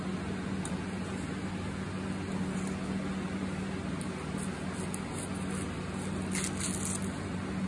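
A steady low machine hum throughout, with a few faint crisp strokes of a chef's knife slicing through an onion on a wooden cutting board.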